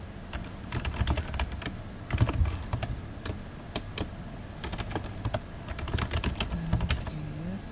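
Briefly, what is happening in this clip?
Typing on a computer keyboard: sharp keystroke clicks in uneven bursts with short pauses between them.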